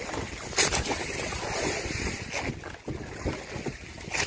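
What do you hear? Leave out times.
Wind buffeting the microphone over the wash of the sea around a small boat, with a few light knocks.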